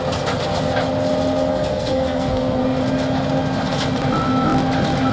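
John Deere T670i tracked combine harvester running steadily under load while harvesting grain corn, a constant engine and machinery drone with crackling. Near the end a high warning beeper sounds twice, in short beeps a little under a second apart.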